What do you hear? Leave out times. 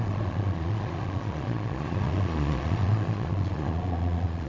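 Cummins ISL9 diesel engine of a 2011 NABI 40-SFW transit bus heard from on board, droning steadily under way.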